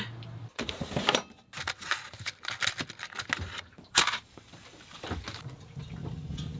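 Small clicks and rustles of a matchbox being handled, then a match struck sharply against the box about four seconds in, followed by a low, steady hum.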